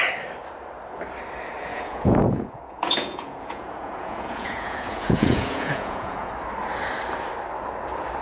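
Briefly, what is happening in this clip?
Heavy wooden church door being opened and shut with its iron latch, a series of knocks and clunks.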